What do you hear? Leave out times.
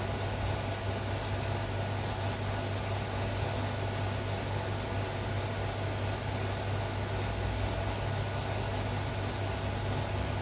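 Steady low hum with a faint hiss, unchanging throughout: background room noise with no distinct event.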